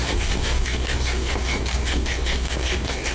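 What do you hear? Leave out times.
RETROL model steam beam engine running under steam: a fast, even beat of short clicks from the cylinder exhaust and linkage. A steady low rumble runs underneath.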